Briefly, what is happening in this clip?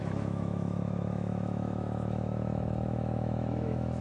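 Motorcycle engine running steadily under way, heard from the rider's position.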